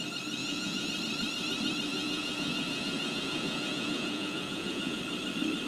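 Siemens Class 350 Desiro electric multiple unit pulling out of the station: a steady high whine from its traction equipment over the rumble of the wheels.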